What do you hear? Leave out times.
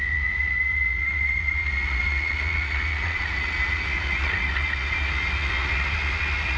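NIO EP9 electric supercar's motors whining at speed, heard from inside the cockpit over a deep road and wind rumble.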